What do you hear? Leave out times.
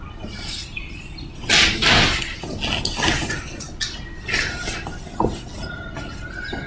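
Classroom room noise while students work quietly: scattered short rustles and knocks.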